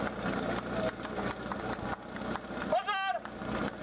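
A portable fire pump engine running steadily at idle, under crowd chatter. About three seconds in, a short pitched call rises and falls.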